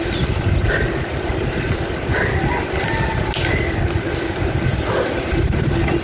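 Wind rumbling on the microphone while riding a mountain bike uphill, with a few faint clicks and rattles from the bicycle.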